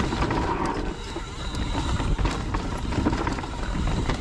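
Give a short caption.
Mountain bike rattling down a rocky trail: tyres rolling over rock and dirt, with frequent knocks and clatter from the bike over a heavy low rumble.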